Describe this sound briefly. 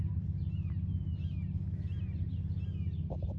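Small birds chirping over and over, over a steady low rumble.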